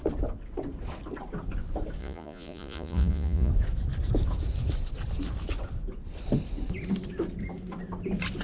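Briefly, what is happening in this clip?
Knife cutting a fish into chunks on a plastic cutting board: an uneven run of knocks and clicks.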